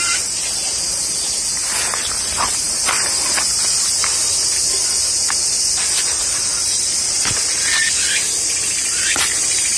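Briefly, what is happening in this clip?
Summer cicadas singing, a steady high-pitched drone, with scattered sharp clicks and snaps of leaves being picked by hand.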